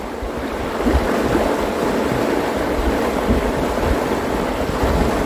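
Steady rush of river rapids, swelling over the first second and then holding, with wind buffeting the microphone in low rumbles.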